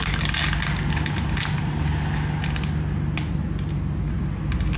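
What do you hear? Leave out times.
Foil-laminate ENO sachet crinkling and crackling in the fingers as it is handled and torn open, in irregular clusters of sharp crackles.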